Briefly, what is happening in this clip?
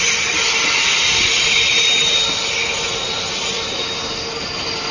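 BLS electric multiple unit rolling slowly past along the platform, its wheels squealing with several steady high tones over the running noise.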